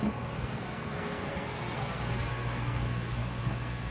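Steady low machine hum, with a brief knock near the start.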